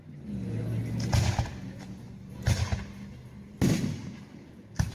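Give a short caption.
Aerial fireworks shells bursting overhead.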